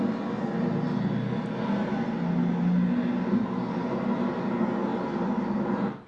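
A steady, engine-like drone, heard as the sound of a recording played back over the hall's speakers, that cuts off suddenly at the end.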